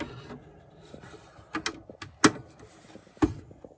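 Handling noise from a plastic cassette boombox: about six short clicks and taps, the loudest about two and a half seconds in.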